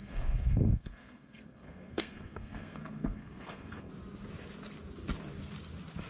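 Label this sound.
insects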